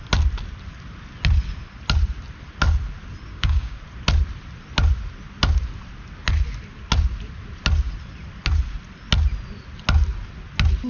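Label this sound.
knocking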